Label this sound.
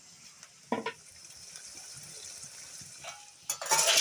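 frying, draining water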